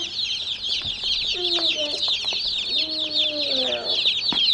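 A flock of Cornish Cross meat chicks peeping all at once, a dense, continuous chorus of short, high, downward-falling chirps.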